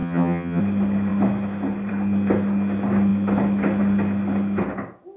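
Daewoo DWD-FT1013 front-loading washing machine tumbling its wet load in a 40°C cotton wash: a steady motor hum with water sloshing and laundry dropping in the drum at a regular beat. The drum stops abruptly about four and a half seconds in.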